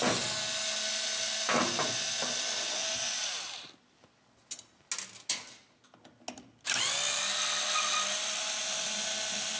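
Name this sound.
power drill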